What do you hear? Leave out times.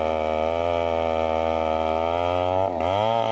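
Chainsaw running at high revs while cutting wood, its pitch wavering under load.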